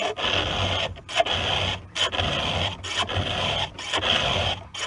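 Round file rasping across a chainsaw chain's cutter tooth in hand strokes, about one a second: the tooth being sharpened by hand.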